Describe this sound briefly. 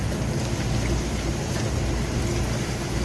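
Chopped ginger and garlic sizzling steadily in hot cooking oil for a dal tadka, with faint scattered crackles and a low steady rumble underneath.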